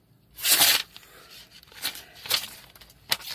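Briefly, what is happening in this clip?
Knife blade slicing through paper while the sheet is handled: papery rustling and tearing.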